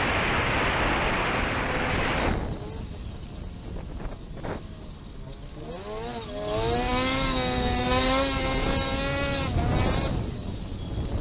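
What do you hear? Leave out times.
Autocross race car's engine heard on board at race pace: revving up and holding high.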